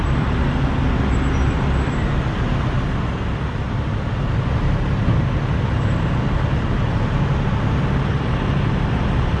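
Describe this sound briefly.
Downtown street traffic with a steady low engine hum from idling vehicles.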